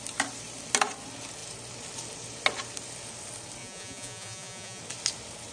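Beef and vegetables sizzling in a hot pan just pulled from under a toaster oven's broiler, a steady hiss, with a few sharp clicks of metal tongs against the pan as the pieces are turned over.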